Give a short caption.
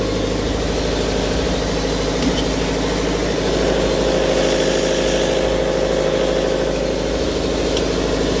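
Kipor KDE16SSP diesel standby generator running steadily in its soundproofed cabinet during a test run, an even engine hum.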